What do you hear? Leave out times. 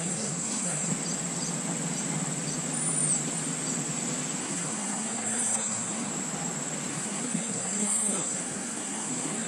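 Insects trilling steadily at a high pitch.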